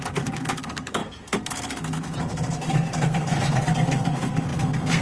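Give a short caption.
Soundtrack passage of fast, dense mechanical clatter.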